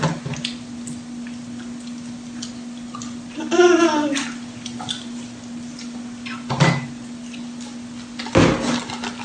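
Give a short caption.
Table eating sounds: fried chicken being bitten and chewed.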